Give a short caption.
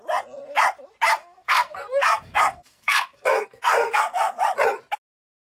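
Border Terrier barking over and over in quick, sharp, high barks.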